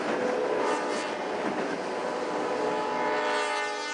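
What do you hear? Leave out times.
Diesel freight locomotive air horns blowing as trains pass.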